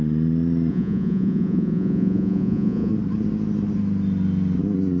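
Benelli TNT 600i's inline-four engine running under way. Its revs dip briefly about a second in, then climb slowly and steadily.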